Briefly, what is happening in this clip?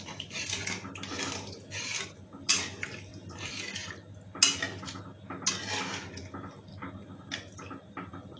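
Metal spatula scraping and knocking against a metal kadhai in irregular strokes, stirring a thin, watery curry of soya chunks and potatoes.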